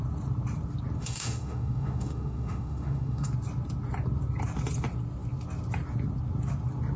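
A cat chewing and biting on a raw broccoli floret: small crunches and mouth clicks, with one sharper click about one and a half seconds in, over a steady low hum.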